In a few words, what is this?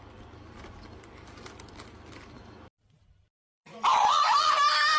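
dog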